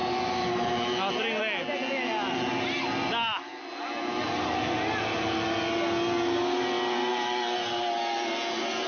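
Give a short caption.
Racing boats' 30 hp three-cylinder outboard engines running flat out, a loud, steady drone of several engines whose pitches waver against each other.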